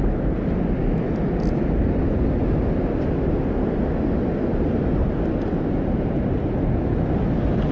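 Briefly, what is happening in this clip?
Steady low rumble of wind on the microphone at sea, with the wash of the water and a few faint clicks.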